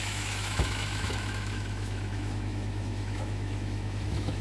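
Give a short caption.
Electric jigsaw cutting through timber shed cladding.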